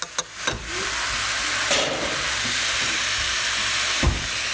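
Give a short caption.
Raw ground beef sizzling steadily in a hot stainless pot, with a utensil clicking and scraping against the pot as the meat is broken up and stirred.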